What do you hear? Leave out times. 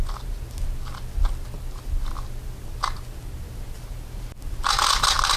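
YJ MGC magnetic 2x2 speed cube being turned by hand.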